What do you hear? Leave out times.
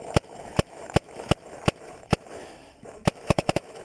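Tippmann A5 paintball marker firing.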